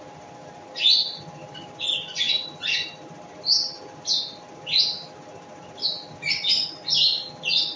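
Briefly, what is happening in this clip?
Lovebird chirping.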